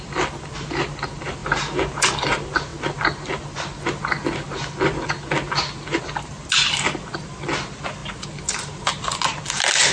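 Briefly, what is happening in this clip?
A person chewing and crunching on a crisp lettuce-wrap taco.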